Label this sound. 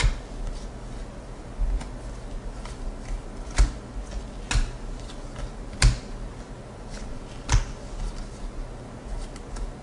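trading cards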